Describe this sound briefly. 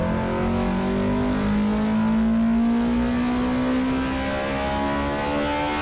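Toyota 4A-GE twin-cam four-cylinder with individual throttle bodies on a dyno pull.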